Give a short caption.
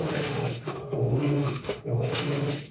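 Electrolux LM08 8 kg top-loading washing machine agitating a load: the motor hums with each back-and-forth stroke of the agitator, pausing briefly at each reversal, while water and clothes slosh in the tub.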